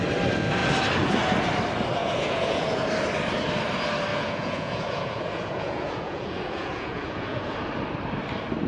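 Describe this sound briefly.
Jetstar Boeing 787 Dreamliner's twin turbofan engines at takeoff power as it lifts off and climbs past.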